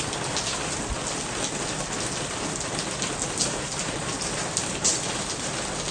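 Steady rain falling: an even hiss with scattered sharper drop taps.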